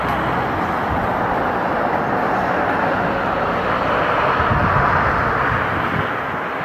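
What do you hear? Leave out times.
Boeing 777-200ER jet engines roaring steadily during the landing roll.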